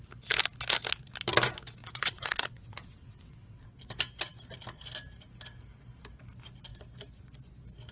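Anti-static plastic bag crinkling and rustling as a small replacement fuser chip circuit board is pulled out, a busy flurry for the first few seconds, then sparser light clicks and taps as the board and its wire connector are handled, over a low steady hum.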